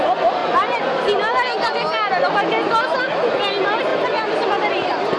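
Crowd chatter: many voices talking at once, steady throughout.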